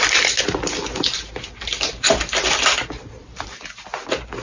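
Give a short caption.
Irregular rustling, crinkling and soft knocks as small items are lifted out of a packed leather shoulder bag (Coach Pillow Tabby).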